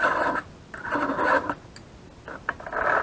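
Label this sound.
chainsaw file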